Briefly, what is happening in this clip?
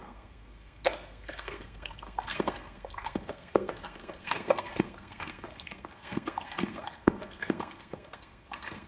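A Weimaraner crunching a raw carrot stick.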